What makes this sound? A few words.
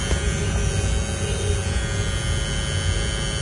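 hair trimmer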